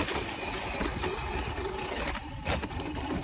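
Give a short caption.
A bike riding fast over a dirt jump trail: wind rushing over a handlebar-mounted microphone and tyres rumbling on packed dirt, with several sharp knocks and rattles as the bike lands jumps.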